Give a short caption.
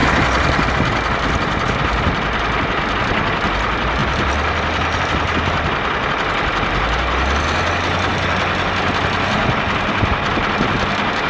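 Heavy diesel engines running: a wheel loader working beside an idling truck.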